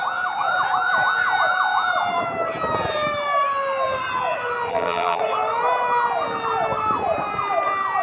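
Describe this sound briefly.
Several fire truck sirens sound together: fast, repeating yelps overlap with a slower wail beneath. In the last part their pitch slides downward.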